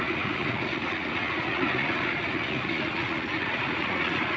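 Steady mechanical running noise, like an engine or machine running on the site, with a few faint short chirps over it.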